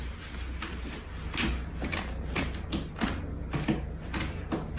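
A dozen or so short, irregular scratches and taps on the carpet-covered ramp of a wooden cat tower, over a steady low hum.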